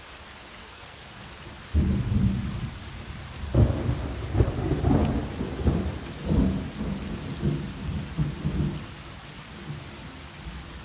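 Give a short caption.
Thunderstorm: rolling thunder over a steady hiss of rain.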